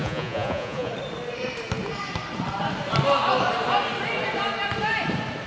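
Children's indoor soccer on a hardwood gym floor: soccer balls thud and bounce on the boards amid running feet, with children's high voices calling out.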